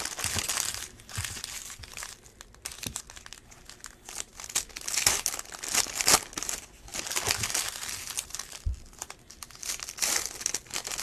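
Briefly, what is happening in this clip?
Foil wrappers of Panini Prizm trading-card packs being torn open and crinkled by hand, in repeated bursts of crackling.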